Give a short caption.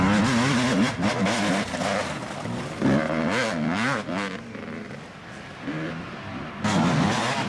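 Motocross motorcycle engines revving up and down repeatedly as the bikes work through the track.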